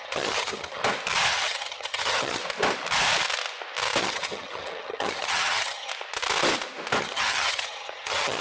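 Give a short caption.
Weco Pyrock fireworks battery firing.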